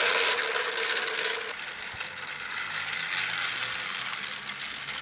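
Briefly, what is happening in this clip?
Battery-powered toy train's geared motor running as it pulls loaded wagons along plastic track.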